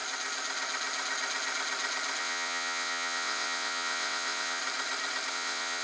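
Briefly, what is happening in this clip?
Oil-film strength tester running under load: its electric motor hums and the spinning steel ring grinds against the test sample in an oil bath, giving a steady whine.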